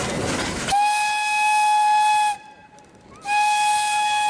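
Steam locomotive whistle blowing two long blasts on one steady note, the first about a second and a half, the second a little shorter after a brief pause. Before the whistle, a loud rushing noise cuts off suddenly about a second in.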